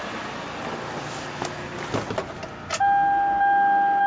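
A few clicks and knocks from the Toyota Highlander's driver's door and cab. About three seconds in, a dashboard warning chime starts: a steady tone that re-sounds a little more often than twice a second.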